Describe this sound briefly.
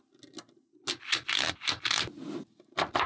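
Small metal magnetic balls clicking and snapping together as strands of them are handled and joined, in irregular bursts of sharp clicks with stretches of rubbing and rolling noise between them.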